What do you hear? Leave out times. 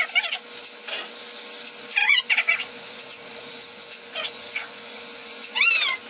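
Slow-speed dental polishing handpiece with a prophy cup running steadily on the teeth: a constant high hiss with a steady whine underneath.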